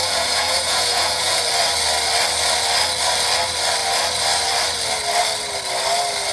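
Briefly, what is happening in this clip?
Hand-crank forge blower whirring, its gears and fan giving a wavering whine over a rushing hiss of air.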